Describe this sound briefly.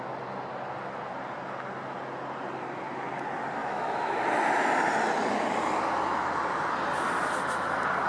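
Highway traffic noise.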